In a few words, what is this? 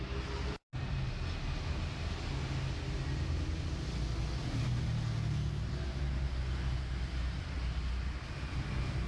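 alarm buzzer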